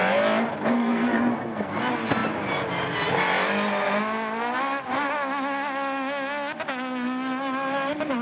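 Peugeot rally car's engine revving hard and falling back several times as the driver goes on and off the throttle through tight turns, with short dips in pitch between pulls.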